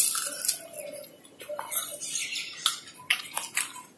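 Close-up biting and chewing of an ice cream cone: irregular crisp crunches and clicks, loudest at the first bite.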